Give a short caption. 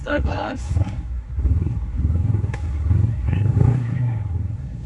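Off-road UTV engines.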